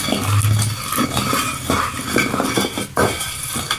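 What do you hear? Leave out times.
Wooden pestle pounding and grinding a wet paste of mint, green chilli and yogurt in a mortar. It makes irregular knocks.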